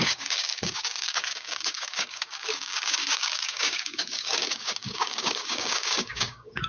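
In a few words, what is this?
plastic bag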